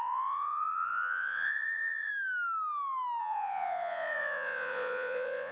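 A siren wailing: one slow rise in pitch over about two seconds, then a slower fall, before cutting off abruptly near the end.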